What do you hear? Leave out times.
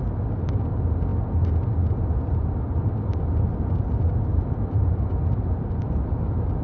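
Steady low rumble of a car's engine and tyre noise on the road, heard from inside the moving car's cabin.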